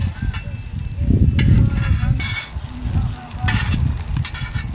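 Fish tikkis shallow-frying in oil in a pan, sizzling steadily, with a utensil scraping or stirring in the pan now and then, over a low rumble.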